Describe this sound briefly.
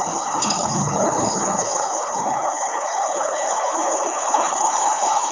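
Water heating in a stainless steel saucepan over a gas burner, a steady hiss as small bubbles form on the bottom of the pan before it comes to the boil.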